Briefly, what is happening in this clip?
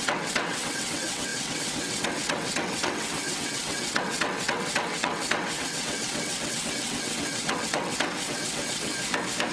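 Hand hammer striking hot high-carbon steel set on a square die block, forging a knife blade. The blows come in quick runs of three to five, with short pauses between runs, over a steady hiss.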